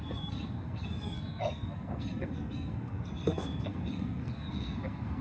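Dusk lakeside ambience: short, thin, high-pitched animal calls repeat about once a second over a steady low rumble, with a couple of faint clicks.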